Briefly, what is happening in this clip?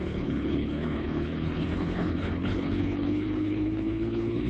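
Dirt bike engine running as it is ridden over a rocky track, with a person's voice heard over it.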